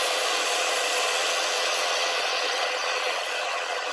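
Loud, steady FM static hiss from the Pagaria WALKIE pocket radio's small speaker, turned up high and tuned to 87.5 MHz with no station coming in.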